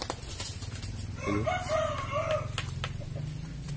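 A rooster crowing once, a call of about a second that rises and then holds with a waver. A few sharp clicks are heard around it.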